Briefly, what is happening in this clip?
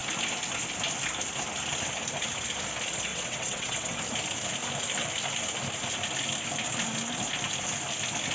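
Steady rain falling and splashing on plastic water barrels and a concrete yard.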